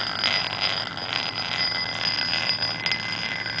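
Metal ball rolling around the inside of a small glass bowl, a continuous high ringing rattle against the glass. The ball is coasting down with the coil's power off.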